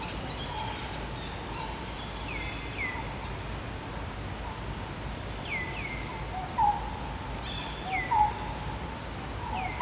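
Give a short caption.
Birds calling.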